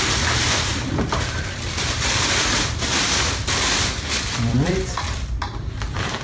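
Clear plastic packaging sheet rustling and crinkling as it is pulled off a kayak hull, in several loud swishes, with a short rising squeak about four and a half seconds in; the rustling dies away near the end.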